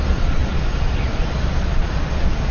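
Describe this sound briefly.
Outdoor field ambience: a steady high-pitched insect drone over a low, uneven rumble.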